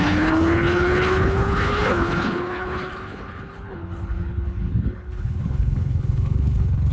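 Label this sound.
drag racing vehicle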